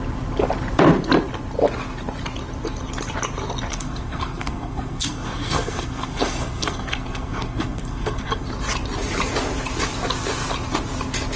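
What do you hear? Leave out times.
Close-miked chewing and mouth sounds of a man eating: quiet, scattered smacks and clicks over a steady low hum.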